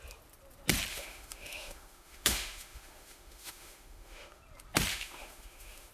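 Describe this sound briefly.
Axe chopping into tree branches.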